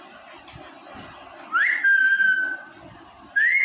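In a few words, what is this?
whistle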